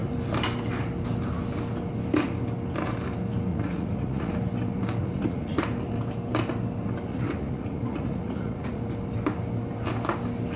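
Close-miked chewing of spicy stir-fried pork cartilage (odolbyeo) with rice, with a few sharp crunching clicks scattered through and light clinks of chopsticks and dishes.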